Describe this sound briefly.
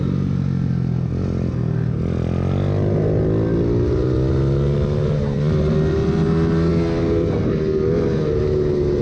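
Pit bike engine revving hard from on board, its pitch climbing under acceleration and dropping as the throttle is eased off, over and over.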